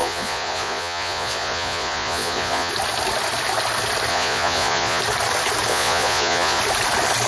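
Water pouring in many thin streams down through tree roots and splashing steadily into muddy pooled water in a flooded hollow, growing a little louder.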